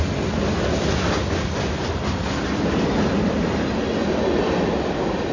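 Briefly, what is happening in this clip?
Freight cars of a long freight train, tank cars and centerbeam lumber flatcars, rolling past steadily: a continuous rumble of steel wheels on rail with a few clicks.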